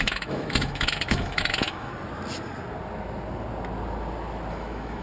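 Metal clinking and rattling in about four quick bursts over the first two seconds as a mortise lock cylinder in an aluminium glass door is worked out during through-the-lock forcible entry. A single click follows, then a low steady hum.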